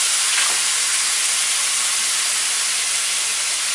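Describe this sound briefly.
Chicken and asparagus sizzling in a wok while a metal spatula scrapes and clacks against the pan as they are stir-fried.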